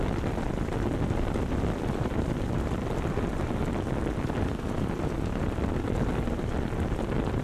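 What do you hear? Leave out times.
Heavy rain pouring onto wet stone paving in a sudden summer downpour: a dense, steady hiss of rain on the surface.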